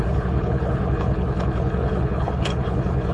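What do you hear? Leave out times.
Toyota LandCruiser 70 Series engine idling steadily, with a few faint clicks.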